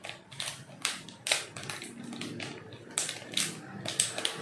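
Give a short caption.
Clear plastic vacuum-sealer bag crinkling and crackling as it is handled, a string of sharp, irregular crackles.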